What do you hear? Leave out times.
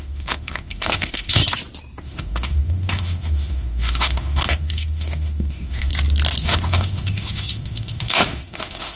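Plastic shrink wrap being torn open and crinkled off a stack of game cards, in short irregular bursts of tearing and crackling.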